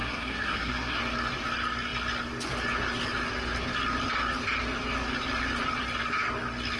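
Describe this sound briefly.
Fishing boat's engine running steadily: a constant low hum with a steady drone over it, mixed with the wash of water.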